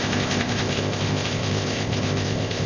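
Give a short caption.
Dense rustling and crackling from light white objects shaken rapidly in both hands, over a steady low hum.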